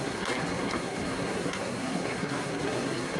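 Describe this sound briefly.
Pizza dough being patted and pressed out by hand on a camp table: a few sharp, irregular taps and clicks of fingers on the dough and table over a steady rushing background.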